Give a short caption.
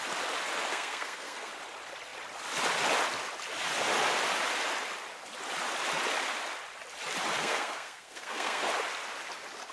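Waves washing in.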